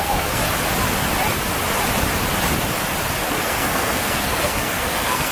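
Waterfall rushing steadily, a constant even roar of falling water. A few faint high chirps sound over it shortly after the start and again near the end.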